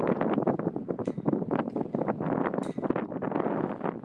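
Wind buffeting a handheld phone's microphone as it moves outdoors: a loud, rough, uneven rumble with many rapid crackles.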